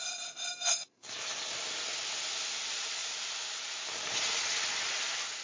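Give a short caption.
Arborio rice sizzling and steaming in a hot frying pan.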